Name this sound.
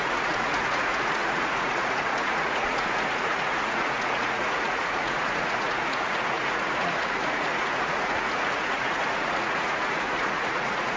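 applause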